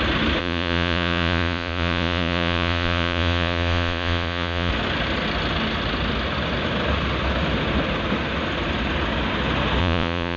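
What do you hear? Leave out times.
Steady car engine and road noise heard from inside the car's cabin as it creeps forward in slow traffic.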